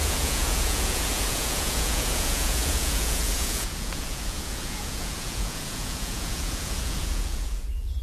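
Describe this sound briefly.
Waterfalls rushing: a steady roar of falling water with a deep rumble underneath.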